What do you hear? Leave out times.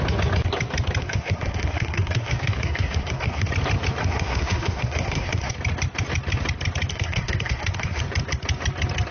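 Single-cylinder diesel engine of a two-wheel walking tractor running steadily with an even chugging pulse while the tractor drives.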